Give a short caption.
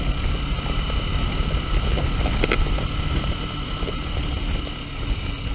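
Wind rushing on the microphone of a motorcycle riding along a road, with the Kawasaki Vulcan S's parallel-twin engine running underneath.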